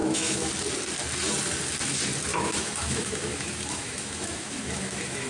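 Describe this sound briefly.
A pancake sizzling in oil in a frying pan, with a wooden spatula pushing and scraping it against the pan in a few louder strokes.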